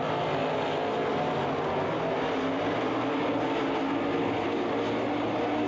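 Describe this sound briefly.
A field of USRA Modified dirt-track race cars with V8 engines running laps together. Several engines overlap, their pitch rising and falling as the cars go through the turns and down the straights.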